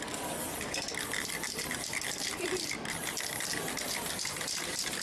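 Aerosol spray-paint cans hissing in a series of short bursts as paint is sprayed.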